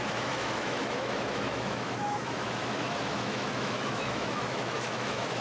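Steady harbour ambience: an even wash of wind and water, with faint distant voices.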